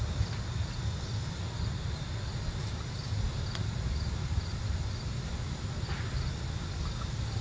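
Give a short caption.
Outdoor garden ambience.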